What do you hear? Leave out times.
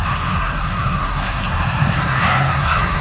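Farm tractor's diesel engine running steadily as it pulls a fertilizer spreader across a field.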